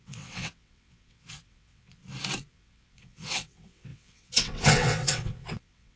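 Marking out on a beech board: four short scratchy pencil strokes along a steel square, then a longer, louder scrape near the end.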